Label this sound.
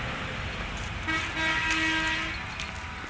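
vehicle horn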